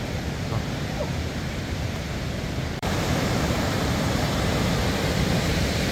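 Steady rush of falling water from a waterfall, with no distinct events in it; it jumps suddenly louder a little over two and a half seconds in.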